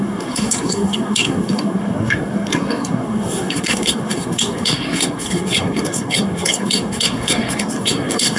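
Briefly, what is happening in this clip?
Small metal model parts and a small screwdriver clicking and tapping as screws are worked into a T-800 model's head assembly.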